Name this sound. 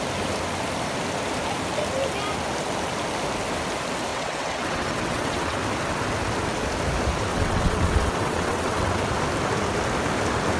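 rain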